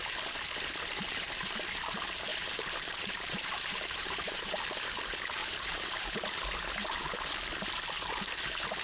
a small lake up the mountain, a natural water source sprinkling out of a stone
soundmap international: social ambiences/ listen to the people in & outdoor topographic field recordings